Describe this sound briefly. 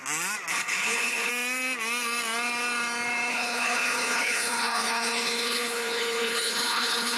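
HPI Baja 5T's 26cc two-stroke engine with a DDM v2 exhaust, revved up and down again and again.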